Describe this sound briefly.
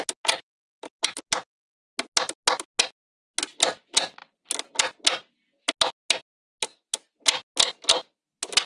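Small magnetic balls clicking and snapping together as they are set into place.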